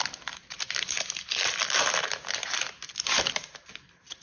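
Foil trading-card booster pack wrapper crinkling and crackling as it is handled, in bursts, loudest about two seconds in and again a little after three seconds.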